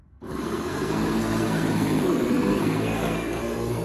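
Bosch corded electric lawn mower switched on about half a second in, its motor and blade then running steadily and loudly as it cuts grass.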